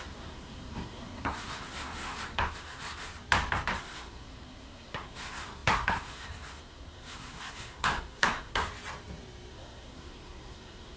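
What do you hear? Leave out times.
Chalk writing on a chalkboard: runs of scratchy strokes with short pauses between them. A few sharper knocks.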